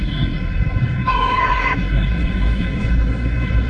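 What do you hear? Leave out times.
Road traffic rumbling steadily, heard from a moving vehicle.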